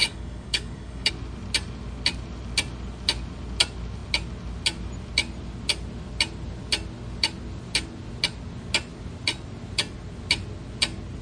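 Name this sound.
clock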